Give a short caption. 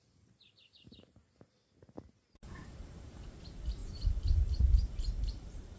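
Small birds chirping in short high notes.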